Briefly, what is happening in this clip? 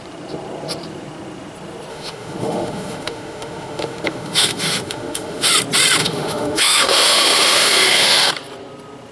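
Cordless drill running against the wood of an OSB panel.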